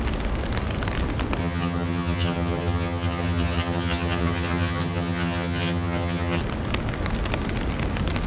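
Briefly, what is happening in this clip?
Rain falling: a steady hiss with many scattered sharp ticks of drops, over a low rumble.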